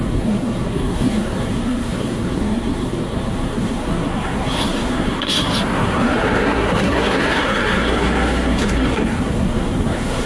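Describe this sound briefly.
A vehicle's engine idling, heard from inside the passenger cabin as a steady low rumble.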